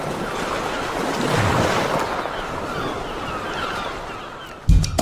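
Sea waves washing, fading in and swelling before easing off. Near the end a drum kit comes in with loud kick and snare hits.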